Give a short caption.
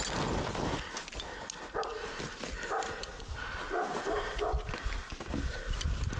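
Heavy, laboured breathing of a climber going up a wooden utility pole, with irregular sharp knocks of steel climbing spurs digging into the wood.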